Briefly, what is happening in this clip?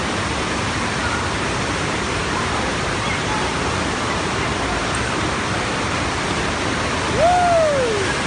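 Steady rush of water pouring over the ramp of an American Wave Machines indoor standing-wave surf pool.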